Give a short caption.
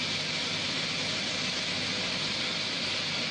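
Cosen CNC curve band saw resuming its cut.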